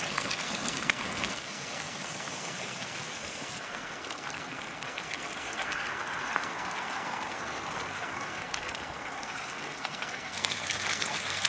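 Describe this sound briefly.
Water running steadily from a pipe outlet, a continuous gushing trickle whose tone shifts at several points.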